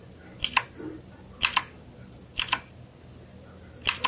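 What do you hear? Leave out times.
Keystrokes on a Redragon K580 VATA mechanical keyboard.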